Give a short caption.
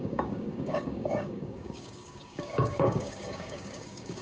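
Kitchen work sounds: scattered knocks and clatters of dishes and utensils, and a kitchen tap running.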